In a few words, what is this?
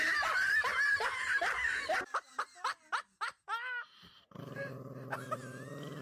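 dog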